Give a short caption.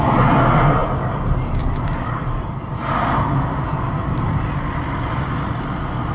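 Car on the move, its engine and road noise heard inside the cabin as a steady low rumble.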